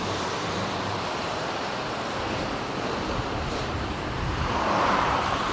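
Motorway traffic passing close by, a steady wash of tyre and engine noise with a low rumble building, and one vehicle swelling louder as it goes past about five seconds in.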